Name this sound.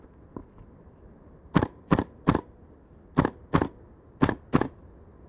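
airsoft gun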